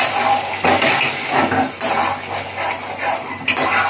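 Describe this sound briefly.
Metal spatula stirring a wet dal mixture in a steel kadai: irregular scrapes and clinks of metal on the pan, with a sizzle from the hot pan between strokes.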